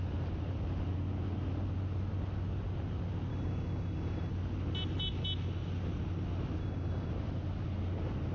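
Motorcycle riding at a steady road speed, heard from on board: engine running with a steady low hum under road and wind noise. About four and a half seconds in, three short high-pitched beeps sound in quick succession.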